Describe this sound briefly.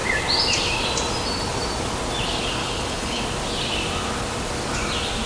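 Outdoor ambience of several birds chirping and calling in many short, scattered notes, over a faint steady hum and low background noise.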